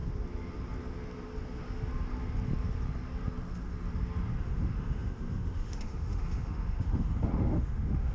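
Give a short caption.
Street noise heard from a moving bicycle: a steady low rumble of city traffic and wind on the microphone.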